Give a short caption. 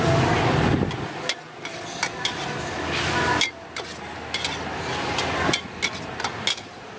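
Metal spatula scraping and clanking against a steel wok while stir-frying pork and long beans in red curry sauce, with irregular sharp clanks over a steady sizzle.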